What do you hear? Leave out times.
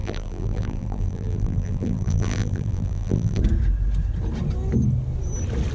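Steady low rumble of wind and water around a small aluminum fishing boat, with scattered light knocks and clicks from the angler handling rods and gear on the deck.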